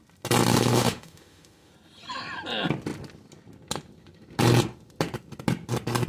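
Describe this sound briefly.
Flames burning a circuit board.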